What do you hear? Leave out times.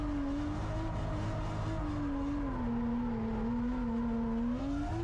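A drift car's engine revving up and down again and again under heavy throttle, with tyres squealing as the car slides.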